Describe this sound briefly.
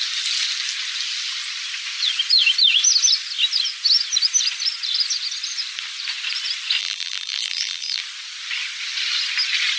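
Chestnut bunting subsong: a rapid, rambling twitter of short chirps and slurred notes.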